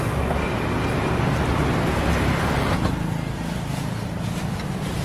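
Steady street traffic rumble, with a single light click about three seconds in.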